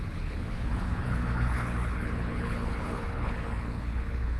五結鄉鎮安村, Yilan County - Standing on the shore mention
Traffic Sound, Standing on the shore mention
Sony PCM D50+ Soundman OKM II